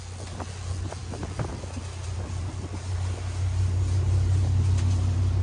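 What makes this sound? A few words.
boat engine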